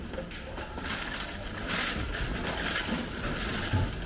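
Indistinct background noise at a supermarket entrance: a steady hiss with a low rumble and no clear tones, swelling slightly in the middle.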